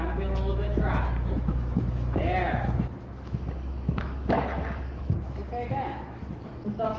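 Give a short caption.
Hoofbeats of a horse cantering on the dirt footing of an indoor riding arena, a run of soft irregular thuds, with short bursts of voices talking between them.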